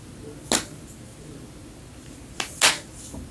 Sound effects > Objects / House appliances
OBJWrite-Samsung Galaxy Smartphone Dry Erase Marker, Cap Top, Open, Close Nicholas Judy TDC
A dry erase marker cap top opening and closing.